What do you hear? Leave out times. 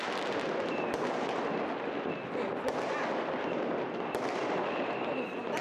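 Fireworks going off: a loud, continuous crackle of many bangs and pops, with sharper single bangs standing out every so often.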